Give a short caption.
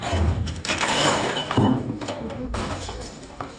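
Dishes and pots clattering and clinking as they are handled, with repeated short knocks and an occasional brief metallic ring.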